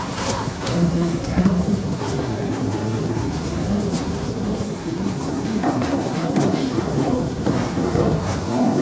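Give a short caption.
Indistinct voices of people talking as they walk.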